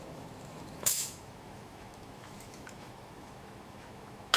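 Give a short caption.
Two metal Beyblade tops, Big Bang Pegasis F:D and Flame Sagittario C145S, spinning in a plastic stadium with a faint whir, clacking sharply against each other and the stadium walls.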